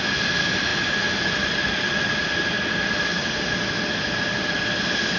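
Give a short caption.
Mitsubishi F-2 fighters' General Electric F110 turbofan engines idling on the ground, a steady high whine over an even rushing noise.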